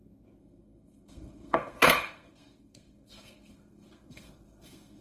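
Dishware clattering against a granite countertop about one and a half seconds in, in two sharp knocks, the second louder, as a small glass bowl is set down. Fainter clicks and knocks follow as gloved hands shift apple slices in a glass baking dish.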